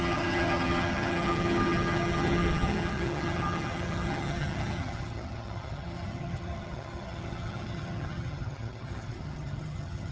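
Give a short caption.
A large marina boat forklift's engine running while it carries a boat on its forks.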